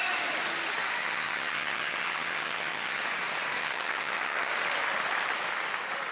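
Crowd applauding steadily, swelling a little about four seconds in.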